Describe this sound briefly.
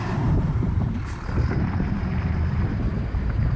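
City bus's diesel engine rumbling as it comes up to the stop, passes close by and pulls away, loudest as it goes past.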